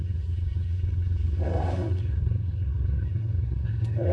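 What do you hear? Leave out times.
An approaching Union Pacific diesel freight locomotive sounding its horn over a low rumble that grows louder.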